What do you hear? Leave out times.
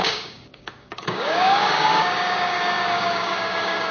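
Ninja food processor: a few sharp knocks as the lid goes on.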